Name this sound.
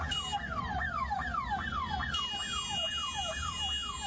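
siren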